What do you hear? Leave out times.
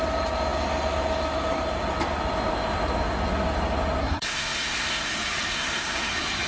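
Class 67 diesel locomotive passing with rolling wheel and rail noise.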